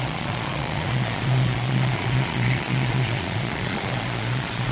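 Steady low motor hum over a continuous hiss of wind and water.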